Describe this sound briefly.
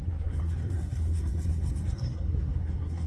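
A marker coloring in small printed icons on a paper tracker sheet, over a steady low hum.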